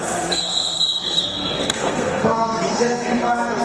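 A referee's whistle blown once, a steady shrill tone lasting just over a second, amid spectators shouting. Near the end the voices turn into drawn-out, held yells.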